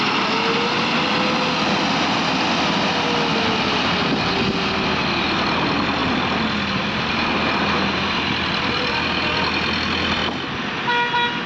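Heavy Eicher truck's diesel engine running hard under load as the stuck truck is hauled out of loose dirt, its pitch rising and falling, with its drive wheels spinning. A short horn toot near the end.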